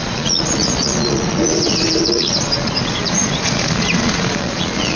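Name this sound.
songbird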